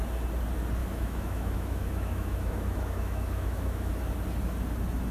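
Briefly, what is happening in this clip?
Steady low drone of a diesel-hauled passenger train heard inside a coach, with a constant deep hum under a noisy hiss.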